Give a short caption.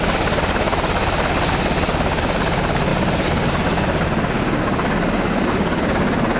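Helicopter running close by, its rotor beating in a rapid, steady pulse under loud engine noise.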